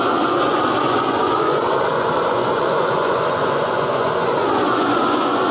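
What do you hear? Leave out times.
A long-wand blowtorch flame rushing steadily as it scorches a chainsaw-carved wooden pumpkin to seal the wood and burn off fuzz.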